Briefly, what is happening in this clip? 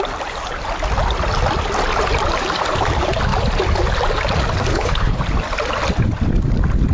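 Flowing river water rushing over a riffle, with wind rumbling on the microphone.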